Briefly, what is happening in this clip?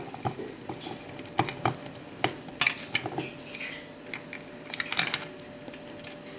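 Scattered clicks and light metallic knocks as a Kawasaki ZZR600 carburettor bank and its small parts are handled.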